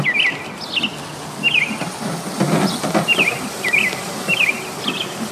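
A small songbird chirping over and over, short hooked chirps about two a second, over low outdoor noise with a few faint knocks.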